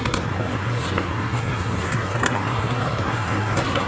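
A few faint clicks and scrapes of a steel screwdriver prying at a holed freeze plug in a cast engine block, over steady background noise.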